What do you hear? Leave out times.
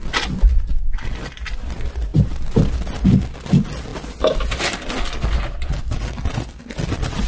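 Rustling and crinkling of a plastic grocery bag as food is taken out and handled.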